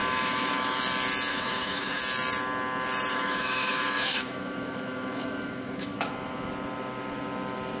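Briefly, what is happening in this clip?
Hitachi combination woodworking machine running with a steady motor hum, its jointer cutterhead planing a board in loud rushing passes.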